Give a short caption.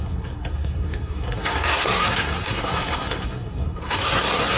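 A wrench running a wheel's lug nuts down.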